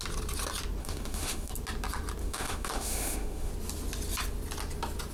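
Tarot cards being shuffled by hand: a run of light, irregular clicks and taps as the cards slap against each other.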